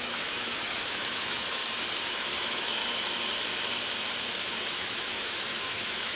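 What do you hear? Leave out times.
HO scale model freight trains running on sectional track: a steady rushing hiss of many small wheels rolling on the rails.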